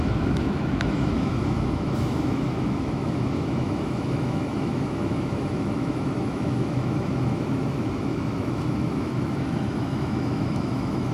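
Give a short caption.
Steady low hum inside a Bombardier R142 subway car standing at a station, from its running onboard equipment.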